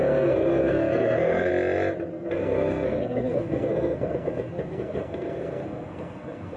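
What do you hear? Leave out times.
Electric hair clippers buzzing steadily.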